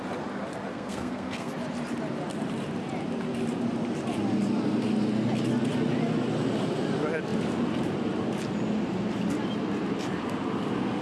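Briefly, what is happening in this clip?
Street noise on a busy city sidewalk.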